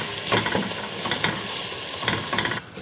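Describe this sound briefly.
Chopped onions frying in oil in a stainless steel pot: a steady sizzle broken by several stirring scrapes.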